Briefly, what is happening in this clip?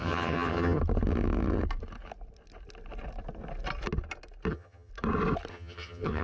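Muffled underwater noise picked up by a camera in its waterproof housing: water rushing and gurgling past it in several longer swells, with many sharp clicks and knocks throughout.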